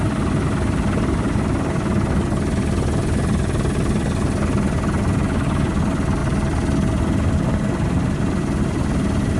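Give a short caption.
Helicopter in flight heard from inside the cabin.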